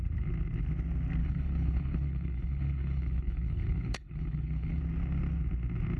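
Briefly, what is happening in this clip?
KTM 990 Adventure R's V-twin engine running steadily under way.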